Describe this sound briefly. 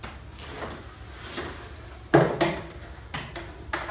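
Irregular knocks and clatters from forearm crutches and a wheeled office chair on a wooden floor as a person moves about on them.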